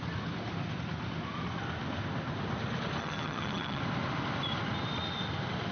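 Steady road traffic noise from vehicles and motorbikes waiting in a queue, with a few short high beeps in the second half.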